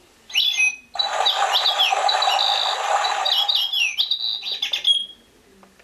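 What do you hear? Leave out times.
Built-in nature-sound tracks of a colour-changing sphere alarm clock, played through its small speaker.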